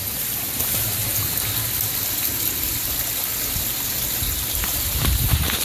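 Koi pond water trickling and running steadily, with a low rumble swelling near the end.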